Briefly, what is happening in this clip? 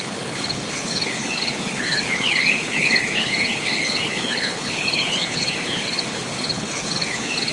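Nature ambience: a cricket chirping steadily in an even pulsing rhythm.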